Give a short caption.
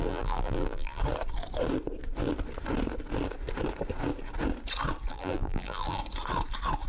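Bars of frozen crushed ice (foam ice) being bitten and chewed close to a clip-on microphone: a dense, continuous run of crisp crunches and crackles.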